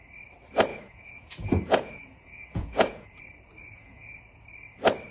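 Crickets chirping in a steady high trill of evenly spaced pulses that cuts in and out abruptly. Several sharp knocks sound over it, louder than the chirping.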